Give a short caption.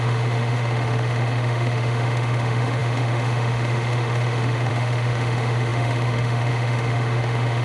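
8mm film projector running: a steady mechanical whirr and clatter with a strong low hum, unchanging throughout.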